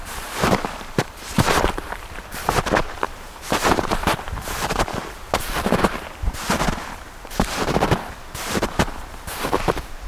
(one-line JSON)
{"title": "river Drava, Loka - snow poem", "date": "2015-01-01 14:10:00", "description": "winter, spoken words, snow, frozen stones, steps", "latitude": "46.48", "longitude": "15.75", "altitude": "233", "timezone": "Europe/Ljubljana"}